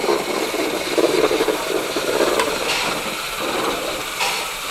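Small Hanomag-built steam tram locomotive rolling slowly, with steam hissing and its running gear rattling. A few sharp clicks come in the second half.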